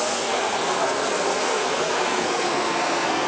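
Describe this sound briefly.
Tokyo Metro Hibiya Line subway train pulling into an underground station platform and running past at speed, a steady, loud noise of wheels on rails and running gear.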